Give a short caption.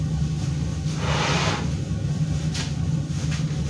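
Hands working the valve and regulator on top of a gas cylinder.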